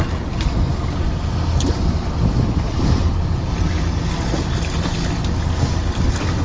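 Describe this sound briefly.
Wind buffeting the microphone over water slapping against a small boat's hull, with a few light knocks.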